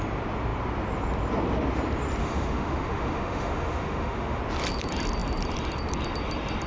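Steady low background noise; about five seconds in, a spinning reel starts a rapid, dense clicking as a small bass is hooked and reeled in.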